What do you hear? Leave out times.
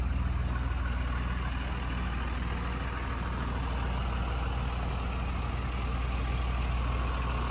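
The Freightliner MT-55's 5.9-litre Cummins inline-six turbo-diesel idling steadily, a low even rumble.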